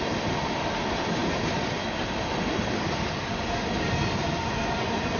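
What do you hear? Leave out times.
Coal train of open-top hopper cars rolling past: a steady rumble of steel wheels on rail, with a few steady high tones from the wheels running through it.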